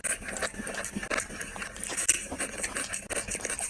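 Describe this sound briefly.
Close-miked sounds of rice and curry being mixed by hand on a plate: wet squishing with many small clicks and crackles throughout.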